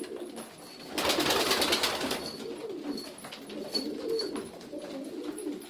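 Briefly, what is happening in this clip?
A flock of domestic pigeons cooing, many overlapping low warbling coos throughout.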